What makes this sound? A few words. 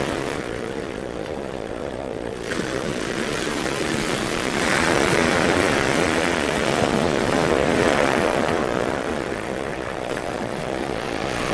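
ocean waves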